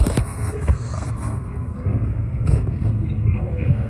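Phone being moved and covered while recording, its microphone picking up handling knocks and rubbing, with several bumps in the first second and another about three seconds in, over a steady low wind rumble. Faint distant voices come and go underneath.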